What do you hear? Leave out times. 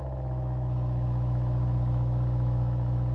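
2016 Subaru WRX turbocharged flat-four started through a FactionFab axle-back exhaust.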